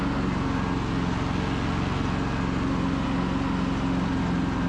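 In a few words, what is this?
lawn tractor engine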